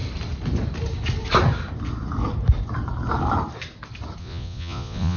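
A French bulldog making quiet sounds as it fetches and mouths a rubber ball, with two sharp knocks about one and a half and two and a half seconds in.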